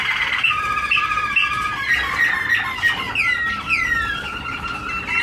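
American Singer canaries singing: a fast rolling trill, then three sharp, loud notes about half a second apart, followed by steady whistled tones and several quick down-slurred notes.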